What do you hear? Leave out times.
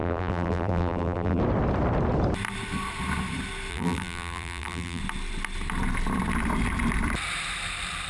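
Rushing airflow on the microphone of an electric motorised hang-glider trike in flight, its HPD20 electric motor and propeller giving a steady tone in the quieter stretches.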